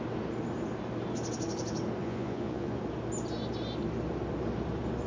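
Steady hum of honeybees from an opened top bar hive. A songbird calls over it with short high trills, about one and a half seconds in and again past three seconds.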